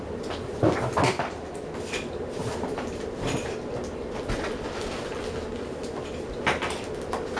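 Hunter Silent Breeze ceiling fan running on high speed with a steady hum, broken by a few sharp clacks: two close together about half a second in and another near the end.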